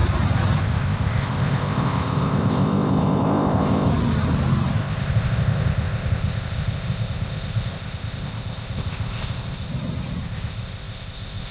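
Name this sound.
insects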